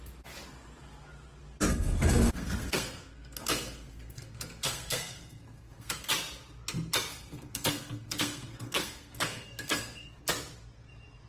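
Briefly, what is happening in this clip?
Two short, heavy thuds.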